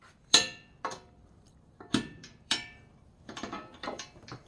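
Metal wrenches clinking against a carrier mounting bolt and the carrier's metal frame as they are fitted to tighten the bolt. A sharp ringing clink comes about half a second in, a few more follow through the middle, and a run of lighter ticks and clicks comes near the end.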